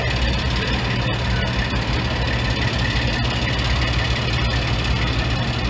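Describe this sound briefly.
Mobile crane's diesel engine running steadily with a low, even hum.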